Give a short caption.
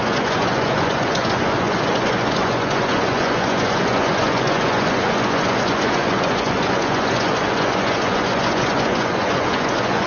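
Steady rain falling.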